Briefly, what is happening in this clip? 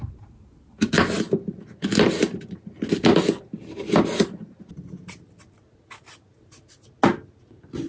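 Kitchen knife cutting through a crisp apple on a wooden cutting board: a quick run of crunchy cuts and knife taps on the board.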